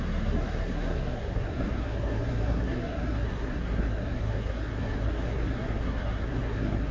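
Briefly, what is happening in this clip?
BMW R1200 GS Adventure's boxer twin engine running steadily in slow-moving traffic, its revs rising and falling a few times.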